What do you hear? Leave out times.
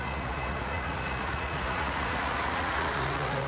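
Approaching diesel freight train, a GE ES44C4 locomotive leading: a steady low rumble under passing road traffic. The locomotive's air horn sounds several chord blasts.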